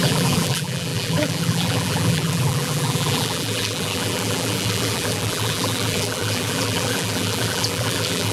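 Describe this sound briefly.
Steady rush of water at a waterhole.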